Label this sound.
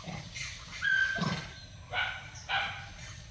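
animal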